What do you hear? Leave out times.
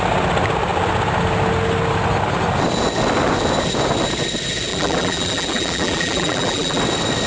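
Helicopter running nearby, a dense steady rotor and engine noise.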